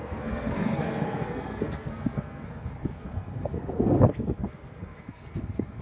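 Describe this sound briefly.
Hand-twisted stainless-steel pineapple corer working down through a pineapple, with scattered short knocks and handling noise over a steady background rush.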